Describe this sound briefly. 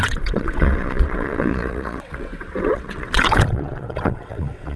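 Pool water sloshing, gurgling and splashing around a capsized kayak and the camera on its foredeck as the paddler sweeps with bare hands to roll back up, with several sharp splashes.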